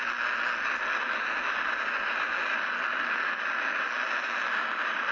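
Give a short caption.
Shortwave radio tuning noise.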